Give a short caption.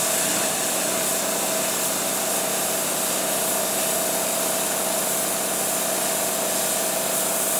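Hand-held plasma cutter cutting a curved strip out of sheet steel, the arc hissing steadily over a constant machine hum.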